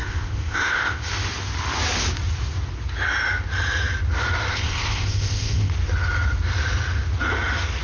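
A woman breathing hard in short, gasping breaths, about nine of them, over a steady low hum.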